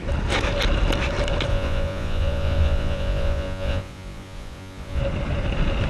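Wind rushing over a camera microphone on a paraglider in flight: a low buffeting rumble with a faint steady whistle, and a few sharp clicks near the start. The rush drops off about three and a half seconds in and builds again a second later.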